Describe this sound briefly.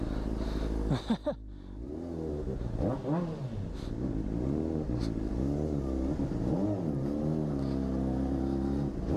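Honda CBR600RR's inline-four engine through a Yoshimura slip-on exhaust, pulling away in first gear.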